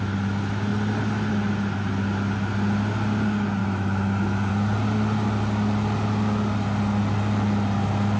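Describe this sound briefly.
Caterpillar D6R XL bulldozer's diesel engine running steadily as the dozer pushes a load of soil along a dirt road, growing gradually louder as it approaches.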